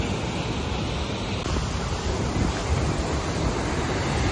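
Mountain creek cascade: whitewater rushing over granite boulders in a loud, steady wash of noise.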